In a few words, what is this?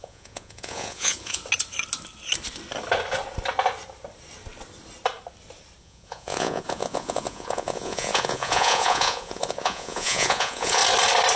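ratchet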